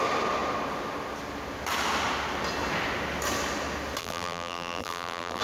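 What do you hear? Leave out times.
Badminton rackets striking the shuttlecock in a doubles rally.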